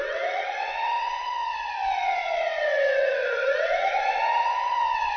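A wailing siren, its pitch sweeping slowly up and down: it climbs, sinks back over about two seconds, and climbs again about three and a half seconds in.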